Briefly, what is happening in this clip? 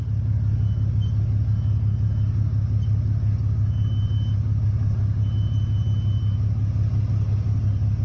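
Jeep Cherokee XJ engine running at crawling speed as the Jeep picks its way over rocks.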